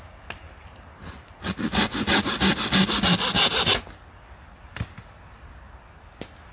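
A small hand blade cutting into a green wooden pole with a quick run of rasping strokes, about six a second, for roughly two seconds. Two single knocks of wood follow.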